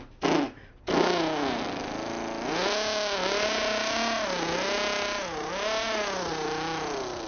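A man imitating a two-stroke weed whacker with his mouth. Three short sputters as it is started, then a steady engine buzz that rises and falls in pitch as if revved, several times over.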